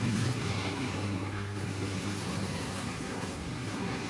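A steady low hum under faint background noise.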